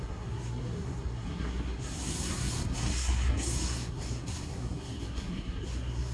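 Felt-tip marker scratching back and forth on paper as an area is coloured in: short repeated hissy strokes from about two seconds in, over a steady low rumble.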